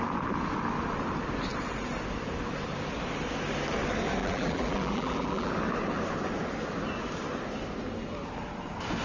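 Street traffic noise, a car passing on the road alongside: a steady rushing that swells in the middle and eases off near the end.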